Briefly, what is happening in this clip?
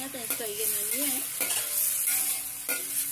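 Metal spatula stirring and scraping sliced onions in a sizzling sour-spicy sauce in a wok, with repeated clinks of the spatula against the pan.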